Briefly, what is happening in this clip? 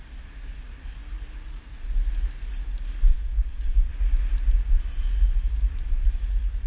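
Dog sled gliding over snow: a steady low rumble with a faint scraping hiss from the runners.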